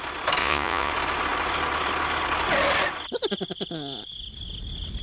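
Mini tractor's engine running steadily for about three seconds. Then comes a short, pulsing, pitched sound that falls in pitch, alongside a thin, high, steady whistle.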